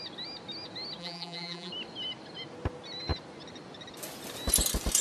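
Birds chirping in a quick series of short rising-and-falling calls, then two sharp clicks, and near the end a short burst of rapid clattering.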